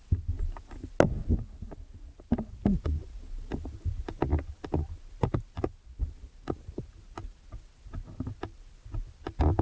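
Muffled underwater sound: a low rumble of moving water with many irregular sharp clicks and knocks, heard through a camera held below the surface.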